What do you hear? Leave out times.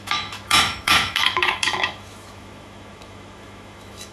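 Hammer blows on a hand punch driving a hole through a small red-hot steel disc on an anvil: sharp metallic hits in two irregular runs.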